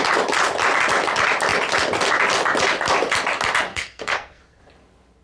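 Audience clapping at the close of a lecture. It starts abruptly, runs as a dense patter of claps and dies away about four seconds in.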